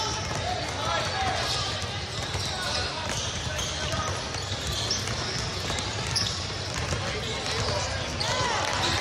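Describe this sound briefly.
Basketball being dribbled on a sport-tile court during a game in a large hall.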